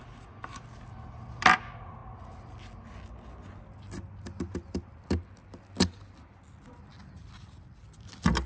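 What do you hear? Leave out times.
Knife cutting into raw potatoes on a tabletop: a series of short knocks, clicks and scrapes as the blade and the rose cuttings are handled, over a faint low rumble.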